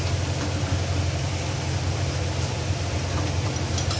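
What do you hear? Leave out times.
A steady low machine hum, with a few faint metallic clicks from the steering rack assembly being worked in a bench vise.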